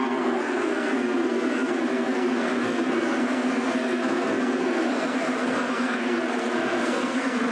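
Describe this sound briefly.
A pack of IndyCar race cars with twin-turbo V6 engines running flat out past the grandstand.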